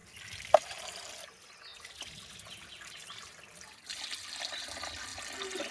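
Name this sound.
running water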